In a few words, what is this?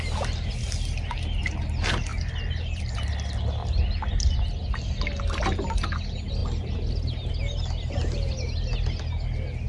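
crow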